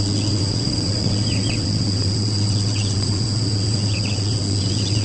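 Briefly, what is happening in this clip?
Marsh ambience: a steady high-pitched insect chorus.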